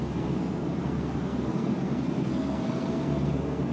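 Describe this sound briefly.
Street traffic on a wet road.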